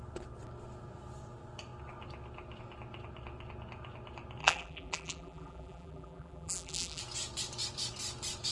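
Pump-spray bottle of rose water hydrating face mist spritzing rapidly, about five quick hissing sprays a second for nearly three seconds near the end. A single sharp click comes about halfway through.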